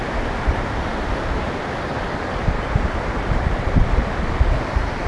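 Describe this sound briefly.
Waterfall and the foaming white water below it making a steady rushing roar, with occasional low thumps of wind buffeting the microphone.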